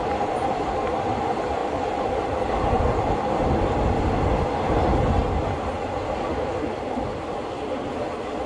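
Passenger train carriage running on the elevated track, heard from its open doorway: a loud, steady rumble of wheels on the rails.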